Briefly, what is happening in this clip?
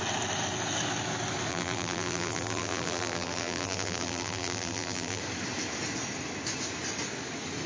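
Long freight train of oil tank wagons rolling past, hauled by a GEA-class diesel-electric locomotive.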